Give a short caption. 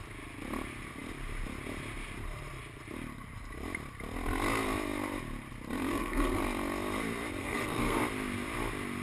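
Dirt bike engine heard from the rider's helmet, revving up and down again and again as the throttle opens and closes on the trail.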